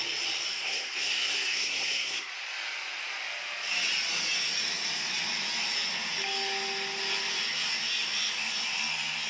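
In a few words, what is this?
power tool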